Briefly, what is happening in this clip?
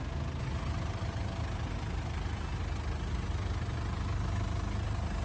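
Mazda Bongo Friendee's turbo diesel engine idling steadily, with a low, even hum.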